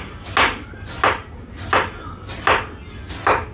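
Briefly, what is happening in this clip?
Kitchen knife chopping Korean zucchini (aehobak) into small pieces on a wooden cutting board.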